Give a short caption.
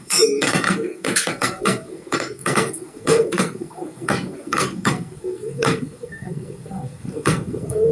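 Two metal Beyblade spinning tops clashing as they spin in a plastic basin: rapid, irregular clicks and clacks of metal on metal and on the bowl wall, some with a short metallic ping.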